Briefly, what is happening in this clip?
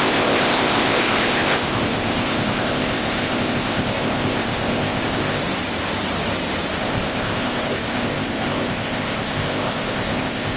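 Mountain stream rushing down a waterfall: a loud, steady wash of water.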